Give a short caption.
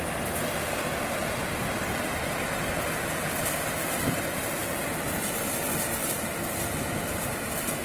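Yanmar YH850 rice combine harvester running, its engine and machinery making a loud, steady mechanical drone with a few short clacks.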